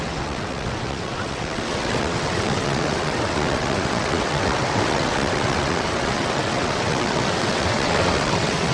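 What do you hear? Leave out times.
Ocean surf breaking and washing up a sandy beach.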